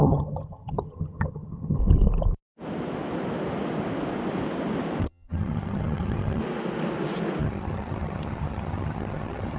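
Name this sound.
water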